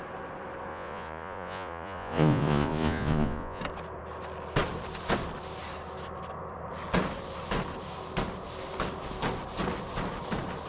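Footsteps crunching on icy ground, about two steps a second from around seven seconds in. A louder crunch or knock comes about two and a half seconds in.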